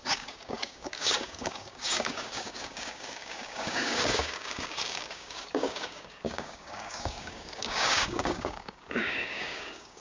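A cardboard guitar shipping box and its packing being handled: a string of knocks and taps with scraping and rustling of cardboard and a plastic bag, swelling twice, as a hard guitar case is pulled out.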